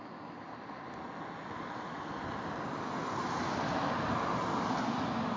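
A car driving past close by, its tyre and engine noise swelling steadily to a peak about two-thirds of the way through, then easing slightly as it moves away.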